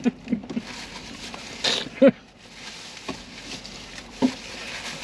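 Paper food wrapper and a cardboard takeout box rustling as they are handled, with a few short vocal sounds, the clearest about two seconds in.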